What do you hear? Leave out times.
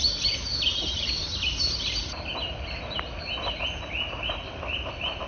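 Wild birds calling in the open.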